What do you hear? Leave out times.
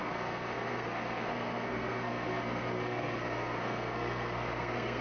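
Engine lathe running with the spindle turning.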